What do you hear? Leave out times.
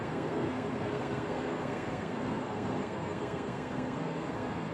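Chinese passenger train of 25T coaches hauled by an HXD1D electric locomotive approaching and passing close by, with steady loud rolling noise of wheels on rail and a faint steady hum.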